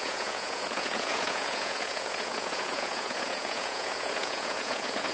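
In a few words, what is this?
insects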